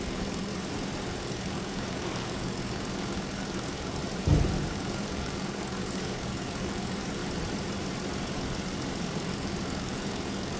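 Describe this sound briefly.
Ford 3.5 L naturally aspirated V6 engine in a 2016 Explorer idling steadily.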